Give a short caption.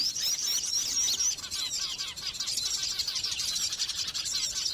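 Bird-lure recording of many small birds calling together, led by the chattering of fighting Eurasian tree sparrows.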